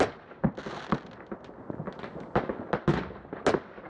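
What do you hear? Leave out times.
New Year's fireworks and firecrackers going off across a town.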